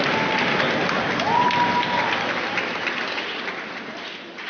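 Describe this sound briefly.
Audience applauding with shouted cheers.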